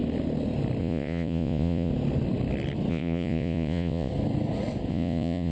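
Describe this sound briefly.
2013 KTM 500 EXC's single-cylinder four-stroke engine running hard on the open track, its pitch rising and falling as the throttle is opened and rolled off through the turns.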